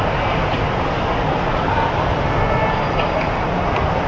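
Steady background din of a crowded airport terminal hall: a constant low rumble with indistinct crowd noise and no clear voice standing out.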